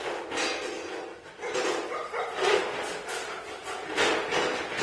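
A dog barking and whining over and over, short sharp barks mixed with pitched whines. The dog is upset either at being left out while another dog is trained or at its owner leaving its sight.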